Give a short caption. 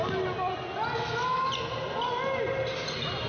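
Live basketball game sound on a gym court: the ball bouncing, sneakers squeaking in short chirps, and players and spectators calling out.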